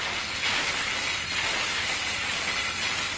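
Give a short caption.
Loud, steady engine-room machinery noise: a constant low hum under a dense mechanical din that does not let up.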